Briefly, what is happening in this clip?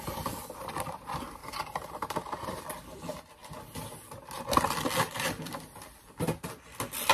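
Cardboard Funko Pop boxes being handled and moved about.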